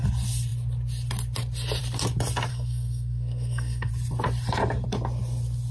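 Rustling and tapping of a paperback picture book being handled and opened to its first page, with a couple of sharp clicks in the first half and a cluster of small knocks near the end, over a steady low hum.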